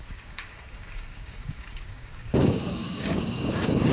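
A faint muffled underwater rumble with a few soft clicks. About two and a half seconds in it switches suddenly to louder outdoor sound: wind buffeting the microphone.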